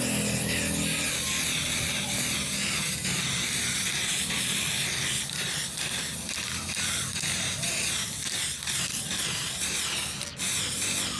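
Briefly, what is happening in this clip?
Aerosol spray paint can hissing steadily in long bursts.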